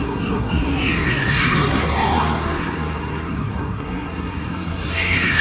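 Road traffic passing close by over a steady low rumble: one vehicle swells past about half a second in, and a louder one near the end.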